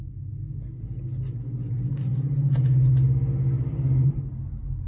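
A low, steady motor hum swells to its loudest about three seconds in and drops off a little after four. Over it come a few light knife taps on a wooden cutting board as a lemon is sliced.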